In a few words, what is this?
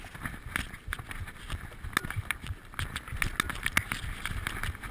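mountain bike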